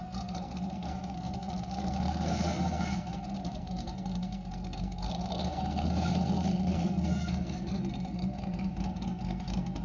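Chevrolet C5 Corvette's V8 engine running as the car drives slowly, with a deep exhaust rumble that swells louder twice, about one and a half and five and a half seconds in.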